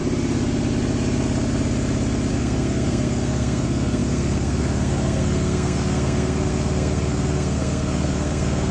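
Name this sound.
motorcycle engine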